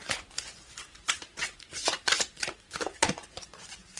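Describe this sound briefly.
A tarot deck being shuffled by hand: a quiet, irregular run of soft card-on-card clicks and flicks.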